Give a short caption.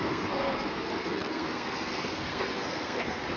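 Steady rushing background noise beside a light-rail train standing at the platform, with faint voices.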